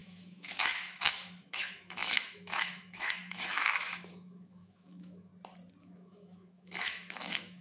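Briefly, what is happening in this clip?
Steel spoon scraping ground okra chutney out of a stone mortar, in several runs of quick strokes. A steady low hum runs beneath.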